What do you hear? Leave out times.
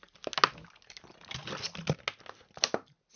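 A run of sharp crinkling clicks and crackles from a drink container being handled and drunk from.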